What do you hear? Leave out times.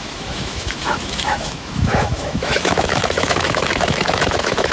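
Wet Saint Bernard shaking water off his coat, ears and jowls flapping in a fast rhythm.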